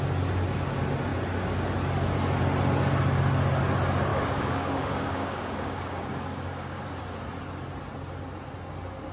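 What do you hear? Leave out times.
EF81 electric locomotive pulling a train of E26 sleeper cars out of a station and rolling past, with a steady low hum under the running noise.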